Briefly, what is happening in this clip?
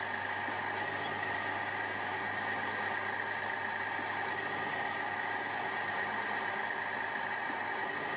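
Radio-controlled scale excavator and bulldozer running, a steady engine-like drone with a high whine that does not change.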